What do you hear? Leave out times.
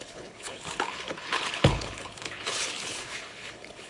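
Mealtime handling noises: small clicks and rustles from cups, utensils and napkins.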